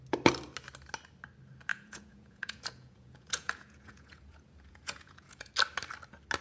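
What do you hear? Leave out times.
Clear slime squeezed and stretched by hand, giving a run of sticky clicks and pops.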